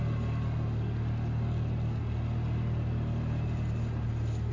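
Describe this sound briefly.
A vehicle's engine running steadily as it drives slowly along a rough dirt trail.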